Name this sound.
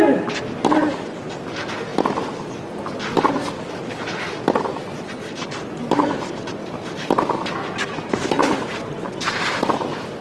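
tennis rally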